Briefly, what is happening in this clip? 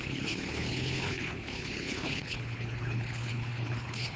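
A motor vehicle's engine.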